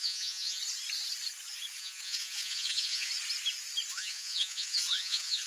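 Rusty-collared seedeater singing a fast, varied twitter of short chirps and rising notes, over a steady high buzz of insects.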